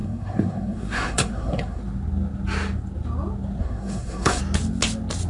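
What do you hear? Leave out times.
A few sharp clicks and taps.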